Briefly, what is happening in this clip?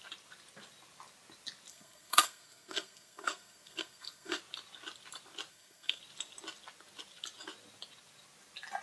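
Close-miked chewing of a raw vegetable stick.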